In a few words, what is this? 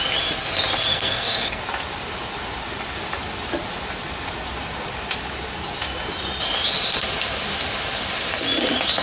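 frying food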